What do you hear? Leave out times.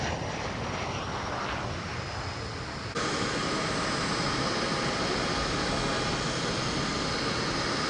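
CAC Sabre's Rolls-Royce Avon turbojet making a loud close pass.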